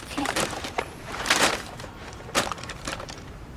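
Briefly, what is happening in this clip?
Plastic snack packets crinkling and rustling as they are handled, with scattered light clicks and taps.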